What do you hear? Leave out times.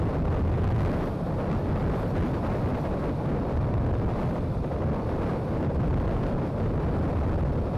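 Loud, steady wind rush and buffeting on a GoPro's microphone mounted on the wing mirror of a Suzuki Burgman 400 scooter riding at road speed.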